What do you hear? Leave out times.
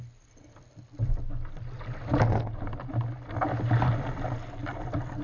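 Wind buffeting a kayak-mounted camera's microphone, with choppy sea water slapping and splashing against the kayak hull.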